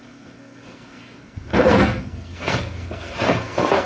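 A short run of four clattering handling knocks off to the side, the first the loudest, starting about one and a half seconds in after a quiet start.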